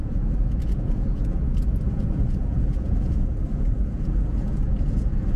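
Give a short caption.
A car driving on the road: a loud, steady low rumble of road and engine noise.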